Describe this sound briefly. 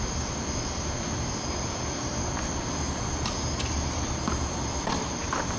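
A steady high chirring of crickets or other night insects.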